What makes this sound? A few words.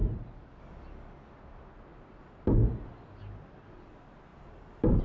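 thud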